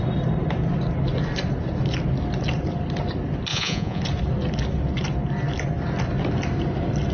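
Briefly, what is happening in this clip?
Eating a roasted chicken drumstick.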